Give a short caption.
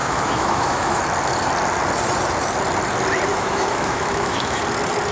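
Steady rolling noise of bicycles ridden along a paved trail: tyres and rushing air.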